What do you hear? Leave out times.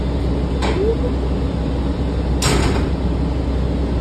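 Inside a city bus with its engine running.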